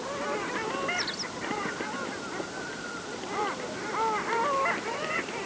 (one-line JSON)
{"title": "Seabirds taking over the bay from ice: Kaberneeme, Estonia", "date": "2011-04-18 14:53:00", "description": "Winter gone from everywhere else, islets of ice still dominate the bay at this southern coast of the Bay of Finland. Birds are loudly taking over, however, on this sunny windless late April evening.", "latitude": "59.51", "longitude": "25.29", "altitude": "3", "timezone": "Europe/Tallinn"}